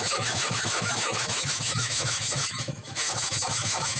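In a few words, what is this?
hand sander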